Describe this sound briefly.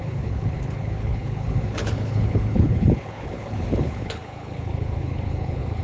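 Trane central air-conditioner outdoor condenser running just after startup: the fan motor spins up.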